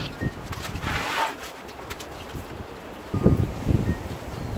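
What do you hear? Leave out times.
Rustling and light knocking as pinecones and sprigs are pushed in among the branches and into a woven basket around a potted Christmas tree, with birds chirping high and faint.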